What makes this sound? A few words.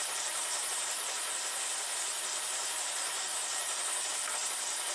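metal lathe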